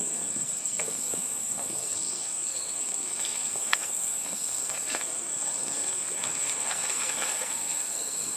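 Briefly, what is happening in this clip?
Steady high-pitched insect drone.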